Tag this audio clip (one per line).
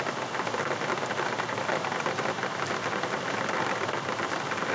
ambiance
ambient
calm
field-recording
gentle
night
NYC
quiet
Rain
relaxing
weather